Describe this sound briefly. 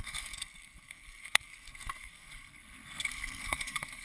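Xprezo Furax mountain bike running fast downhill over a rocky dirt trail: a steady rumble of tyres on dirt and stones, with constant rattling and knocks from the bike, and wind buffeting the microphone.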